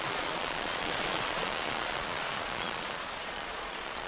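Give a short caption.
Ocean surf: a steady rush of breaking waves that swells and eases slowly.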